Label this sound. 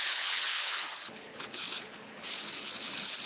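welder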